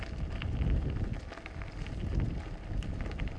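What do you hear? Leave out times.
Wind buffeting the action camera's microphone over mountain bike tyres rolling on loose gravel, with small clicks and rattles from the bike.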